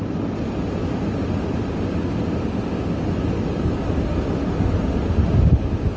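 Shredded young papaya stir-frying in a wok with a little added water: a steady sizzling noise as a spatula tosses it, with a brief low bump near the end.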